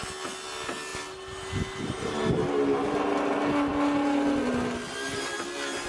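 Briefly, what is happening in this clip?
Circular saw ripping lengthwise through a thin plywood sheet, starting abruptly and cutting steadily, its motor whine dipping in pitch now and then as the blade takes load.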